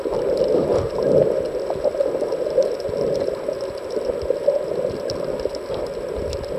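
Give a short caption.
Muffled underwater sound picked up by a submerged camera.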